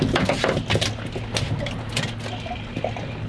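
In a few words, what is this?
water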